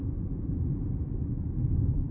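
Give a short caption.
Steady road and tyre noise with engine hum heard inside a car's cabin while driving along an interstate highway; an even, low rumble that holds level throughout.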